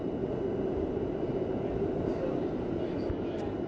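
R32 subway car running along the track, heard from inside the car: a steady, loud rumble of wheels and running gear, with a brief faint click near the end.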